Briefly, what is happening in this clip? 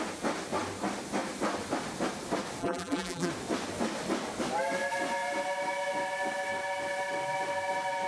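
Steam locomotive working hard, heard from a carriage.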